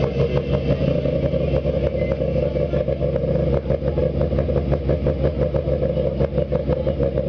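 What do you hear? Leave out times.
Small rally car engines running close by as the cars creep past and stop: a rough, clattering idle through most of it.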